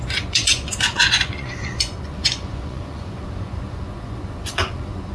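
Small sharp clicks and taps, a quick run of about ten in the first two and a half seconds and a single one near the end: small knife parts and an orange plastic handle scale being handled and set down on a desk mat during disassembly of a folding knife.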